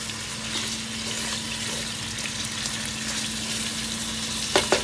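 Beef chunks and chopped onion sizzling as they sear in hot oil in a pot, the stage where the meat browns and seals in its juices. A steady low hum runs underneath, and two quick knocks come about four and a half seconds in.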